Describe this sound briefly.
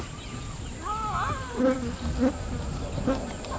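Steady high-pitched insect drone.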